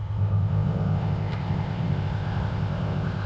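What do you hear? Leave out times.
Can-Am Commander 1000 side-by-side's V-twin engine accelerating.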